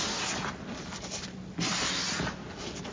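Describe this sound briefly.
Hands crumbling a block of pink-dyed gym chalk and raking through loose chalk powder in a plastic bucket.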